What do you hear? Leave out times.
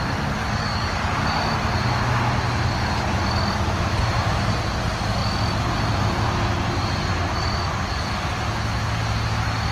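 Diesel locomotive engine droning low and steady as a slow train approaches, with crickets chirping.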